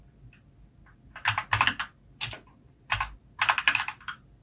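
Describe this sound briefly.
Typing on a compact backlit keyboard: quick runs of key clicks broken by short pauses, with scattered single keystrokes between them.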